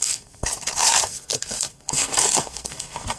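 Foil-wrapped SP Authentic hockey card packs crinkling and rustling in several short bursts as they are lifted out of their box and stacked, with a sharp click near the end.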